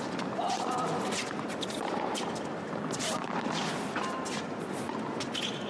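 Tennis rally in an indoor arena: several sharp racket strikes on the ball about a second apart, with sneakers squeaking and scuffing on the hard court and steady background crowd noise.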